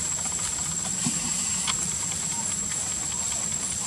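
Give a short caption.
Forest ambience: a steady high-pitched insect drone over a constant low rumble.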